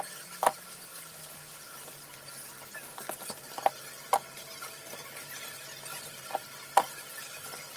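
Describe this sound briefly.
Craft-foam flower petals and a hot glue gun being handled.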